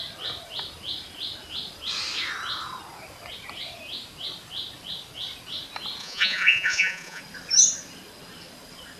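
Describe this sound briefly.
A mix of forest birds calling.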